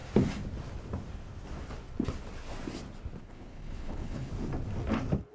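Several people moving about in a small room: shuffling footsteps, rustling winter jackets and a few short knocks, the sharpest about a third of a second in. The sound drops away suddenly near the end.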